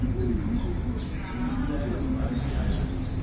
Ln., He 1st Rd., Zhongzheng Dist., Keelung City - Small roadway
Small roadway, In front of the temple, TV broadcast audio
Keelung City, Taiwan, 4 August 2016